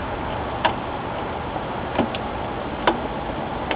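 A handful of faint, scattered clicks and taps from a small flat-cable connector and the metal-shielded control board being handled while the panel cable is lined up to slide into its socket.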